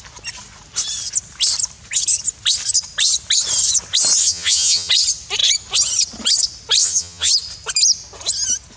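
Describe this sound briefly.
Infant macaque screaming in short, high-pitched squeals.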